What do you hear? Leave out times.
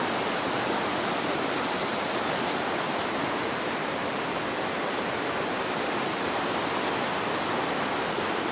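Fast mountain river rushing over rocks and through rapids in a steady, unbroken wash of water noise.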